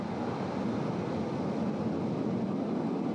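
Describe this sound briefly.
TW 6000 light-rail train, a double unit, pulling out of an underground station.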